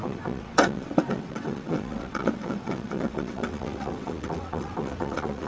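A screwdriver working the screws of a plastic wall switch and plate: a run of small irregular clicks and scrapes, with one sharper click about half a second in.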